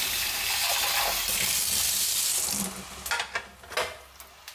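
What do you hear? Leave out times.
Water running from a kitchen tap into a stainless steel sink while dishes and drinking glasses are washed, with occasional knocks of the crockery.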